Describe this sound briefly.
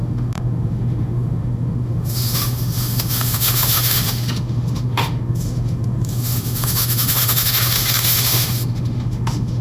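Dry sand poured from a plastic cup into a plastic tub over gravel, hissing in three long runs, with a few light clicks and the sand scraped as it is spread by hand. A steady low hum sits underneath.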